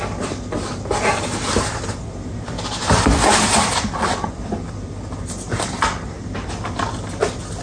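Rustling and light clicks of packaging and cased graded cards being handled while a box is unpacked, with one louder rustle about three seconds in and a few sharp clicks near the end.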